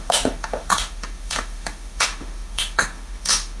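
A run of sharp, quiet clicks, irregularly spaced at about three a second, made by a person in a small room.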